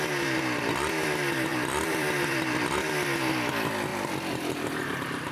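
Honda H100's small two-stroke single-cylinder engine being revved on its stand, the throttle blipped about once a second so that the pitch jumps up and sags back each time. The seller says it sounds good.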